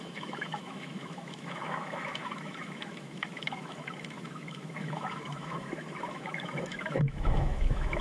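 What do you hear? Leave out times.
Water heard underwater through an action camera's housing: a steady hiss with many faint scattered clicks.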